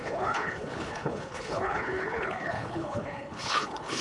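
A hand spray bottle spritzing water onto hair near the end: a short hiss, the loudest sound here. Before it come two drawn-out calls that rise and fall in pitch.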